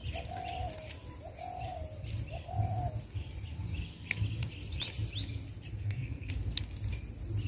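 A bird calling four even hooting notes, about one a second. Later come quick high rising chirps from a small bird.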